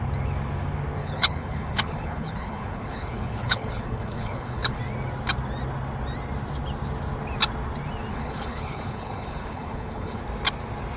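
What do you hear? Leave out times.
Steady traffic rumble.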